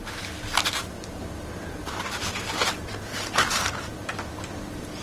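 Small plastic 1/6-scale rifle parts being lifted out of foam box inserts and set down on a table: a few scattered light clicks and rustles.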